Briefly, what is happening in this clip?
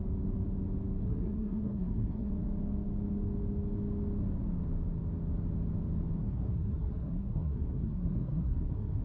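Ford Ranger Raptor's twin-turbo V6 running steadily on the move.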